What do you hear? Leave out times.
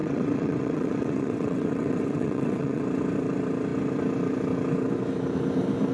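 Royal Enfield Classic 350's single-cylinder engine running steadily at cruising speed, heard through a helmet mic with wind rushing past.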